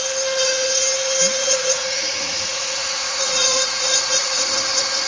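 Dremel rotary tool on a flexible shaft running at a steady speed, its small carving bit grinding into wood: a steady whine with a gritty hiss over it that shifts as the bit bites.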